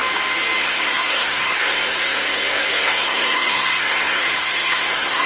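Steady rushing noise of a motor moving air, with faint, even, high whining tones; it does not change.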